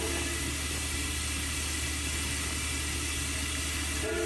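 Steady hiss of steam escaping from a steam locomotive as it creeps forward off a turntable, with a short louder sound about four seconds in.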